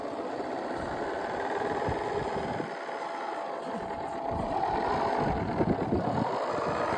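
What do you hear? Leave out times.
A 3D-printed 1/8-scale RC Land Rover Discovery 5 driving through snow: its drive motor and gears whine under the simulated engine sound played by its onboard sound unit.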